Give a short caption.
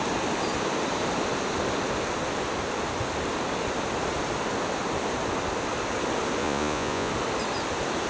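Gulf surf breaking on the beach: a steady, unbroken roar of waves.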